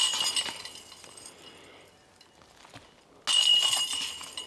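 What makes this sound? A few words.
disc golf basket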